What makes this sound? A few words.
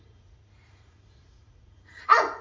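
child voice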